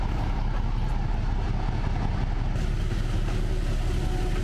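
Train's diesel locomotive running steadily with a deep engine rumble as it passes close by on the track.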